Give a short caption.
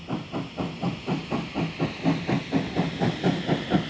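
Steam locomotive hauling a passenger train as it approaches and passes, its exhaust chuffing in quick even beats that grow louder and faster.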